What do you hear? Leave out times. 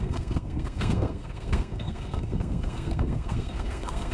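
Hooves of a carriage horse clip-clopping steadily on a paved street, over a continuous low rumble of the moving carriage.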